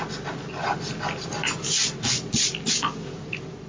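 An eraser rubbing on drawing paper in four quick back-and-forth strokes, a little under two seconds in, rubbing out extra pencil guide lines.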